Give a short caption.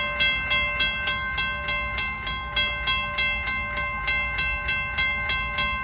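Railway grade-crossing warning bell ringing in a rapid, steady rhythm while the crossing signals are active, warning of an approaching train.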